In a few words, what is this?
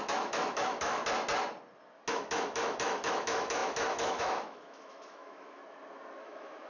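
hammer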